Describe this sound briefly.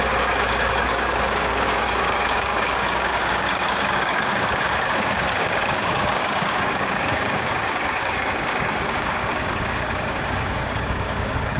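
A 1992 Kenworth T600's 370 hp Detroit Diesel DDEC engine idling steadily.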